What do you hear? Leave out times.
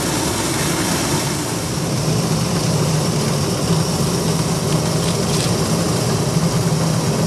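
Stovetop steamer running with the heat on: a steady low rumble and hiss of water boiling beneath the steaming fish.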